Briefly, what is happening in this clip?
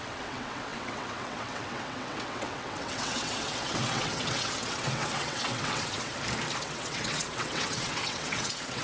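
Tap water running into a plastic colander of bean sprouts in a sink, splashing as a hand tosses the sprouts under the stream.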